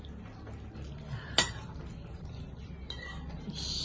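Metal spoon and fork stirring instant noodles and broth in a ceramic bowl, with one sharp clink of metal against the bowl about one and a half seconds in and a short scrape near the end.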